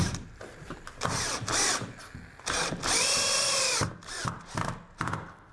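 Cordless drill driving screws through a cedar ledger board into a wall stud, in several separate trigger bursts, the motor whining up and down in pitch with each. The longest run comes about three seconds in and lasts about a second.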